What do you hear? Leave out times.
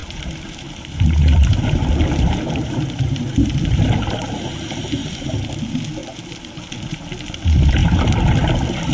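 Scuba diver breathing through a regulator underwater.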